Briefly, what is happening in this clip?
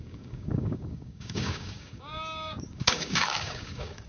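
Shotguns firing at clay targets on a trap range.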